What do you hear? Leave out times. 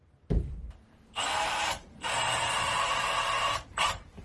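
Cordless drill running into a wooden roost branch.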